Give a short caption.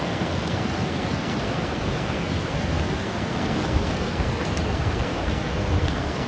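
Floodwater rushing across a flooded road and spilling into a ditch: a steady hiss of running water.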